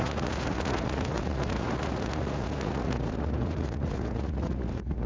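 Storm wind buffeting the microphone: a loud, steady rush with a heavy low rumble.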